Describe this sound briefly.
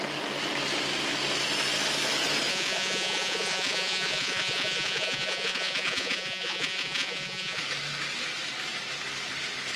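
Electrotren HO/OO-scale Taff Vale Railway 0-6-0 model locomotive running on the layout's track: a steady rushing rumble of its 5-pole motor and wheels on the rails over a low hum.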